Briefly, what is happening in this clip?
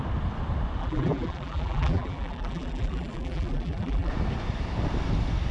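Road traffic.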